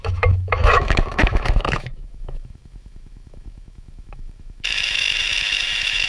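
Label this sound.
cable tester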